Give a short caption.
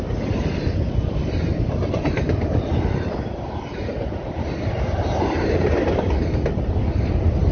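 Double-stack intermodal container train passing close by: a steady rumble of well-car wheels on the rails with repeated clicking as the wheels cross rail joints.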